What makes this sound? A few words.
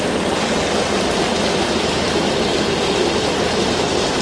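fountain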